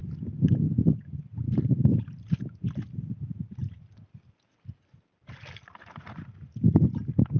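Water sloshing and splashing as vegetables are swished about in a steel bowl dipped into a pond, an uneven low rumble with scattered splashes. It drops away briefly about four seconds in and picks up again near the end.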